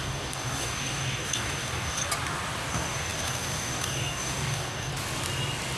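Marinated eel fillets sizzling on a wire grill rack over hot charcoal, with faint crackles and a light metal clink of a basting spoon on the rack about one and a half seconds in. A steady low engine hum runs underneath.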